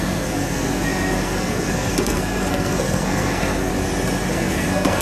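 Steady low rumble and hum of a vehicle, with a few faint clicks.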